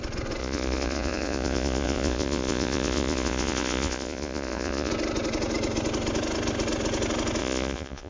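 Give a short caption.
KTM enduro dirt bike's engine working at low speed up a rocky trail, the throttle opening and closing so the revs rise and fall again and again.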